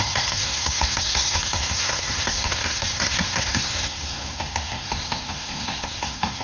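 Minced pork sizzling in oil in a frying pan, with chopsticks clicking against the pan as the meat is stirred. The sizzle eases a little about four seconds in.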